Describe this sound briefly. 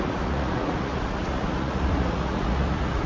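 City street traffic noise: a steady rumble of road traffic.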